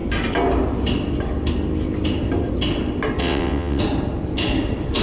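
Hammer blows on the roof framing, an irregular run of sharp knocks at about two a second over a steady low rumble.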